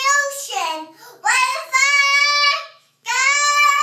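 Young girl singing, with a short phrase and then two long held notes split by a brief breath.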